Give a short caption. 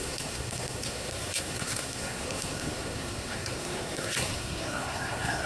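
Husked bamboo shoots knocking and clacking against each other as they are handled and tied into a bundle.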